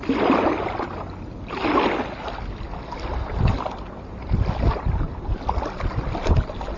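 Small waves lapping and swishing at a sandy lakeshore, with two louder swells early on; from about halfway through, wind rumbles on the microphone.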